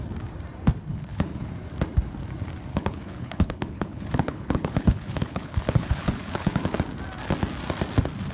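Aerial fireworks going off: a string of sharp bangs from bursting shells, coming thicker and faster from about three seconds in.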